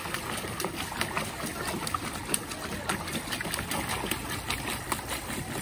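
Water splashing and lapping against a pedal boat: a steady wash with many irregular small clicks and knocks.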